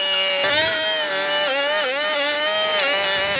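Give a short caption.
Small high-speed motor of a yard power tool running with a high whine, its pitch dipping and recovering several times as it takes load.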